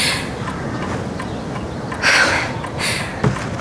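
A person's quiet breathing and sniffing: a few breaths, the loudest about two seconds in, with a small click near the end.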